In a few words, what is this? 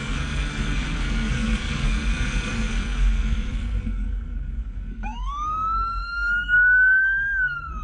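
police siren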